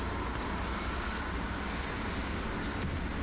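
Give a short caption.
Steady low background rumble.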